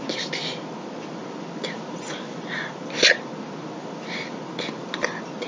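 Mostly quiet, with a few faint breathy, whisper-like sounds and two short sharp clicks, the louder about three seconds in and a smaller one about two seconds later.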